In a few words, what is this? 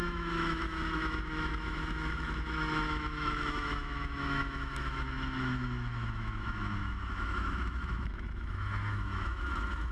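kart engine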